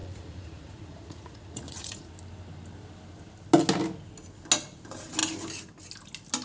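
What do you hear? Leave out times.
Steel ladle stirring thick curry in a steel pot, clinking and scraping against the sides several times.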